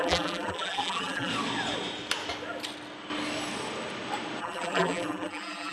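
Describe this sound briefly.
Wafios CNC wire-bending machine at work: servo drives whine in short steady tones and in rising and falling glides as the bending head and feed move, with repeated sharp clacks from the tooling over a steady machine hum.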